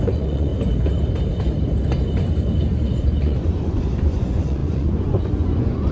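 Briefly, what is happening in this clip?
Puffing Billy narrow-gauge steam train running, its carriage rumbling steadily with scattered clicks from the wheels on the rails, heard from an open-sided carriage.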